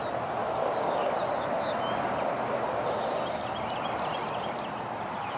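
Small birds chirping over a steady rushing background noise.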